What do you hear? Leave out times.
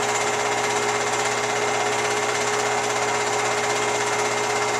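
Film projector running: a steady mechanical whir with a few fixed humming tones under a broad hiss.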